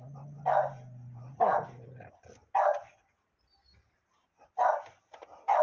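A dog barking six times: three barks about a second apart, a pause, then three more. A low, steady growl runs under the first three barks.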